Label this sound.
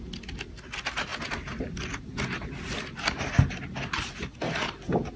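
book pages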